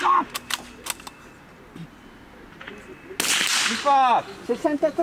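.22LR precision rifle shots fired from prone: one shot right at the start and a second about three and a half seconds later, with a few light clicks between them.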